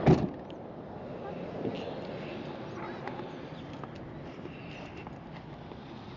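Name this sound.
car door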